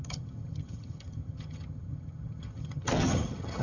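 A single loud thump about three seconds in with a short rough tail, after a few faint clicks.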